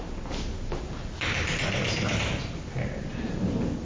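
Chalk tapping and scratching on a chalkboard: a quick run of sharp taps starting about one and a half seconds in and lasting about a second, with a few fainter single clicks around it.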